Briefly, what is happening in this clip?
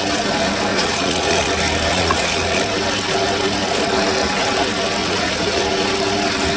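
Bench drill press running steadily with a humming motor, a fine bit drilling stitching holes through a leather sheath face.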